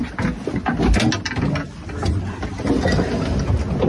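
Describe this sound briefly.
Knocks, thumps and clatter at a boat's rail as the crew gaffs a large halibut.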